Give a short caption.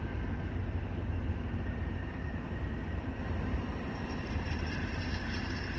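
Norfolk Southern manifest freight train's cars, centerbeam flatcars, rolling past with a steady rumble of wheels on rail. Faint high tones come and go above the rumble.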